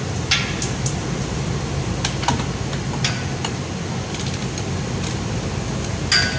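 Wrench and socket clinking on the steel bolts of a pipe flange: a handful of sharp metallic clicks, the loudest, with a short ring, about six seconds in. A steady low machinery hum runs underneath.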